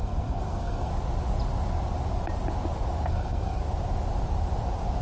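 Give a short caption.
Outdoor ambience.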